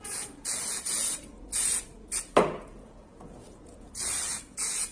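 Anticorrosion paint being sprayed onto metal lamp parts in about eight short hissing bursts. About halfway through there is a sharp click that drops in pitch.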